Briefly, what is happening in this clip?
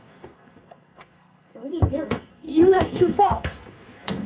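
A sharp knock.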